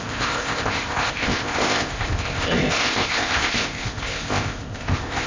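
Plastic mailer bag and plastic-wrapped clothing crinkling and rustling as the package is torn open and the contents pulled out, in irregular bursts, loudest about two seconds in.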